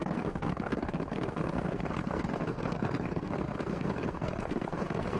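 A group of soldiers applauding: dense, steady clapping from many hands that starts suddenly a moment in.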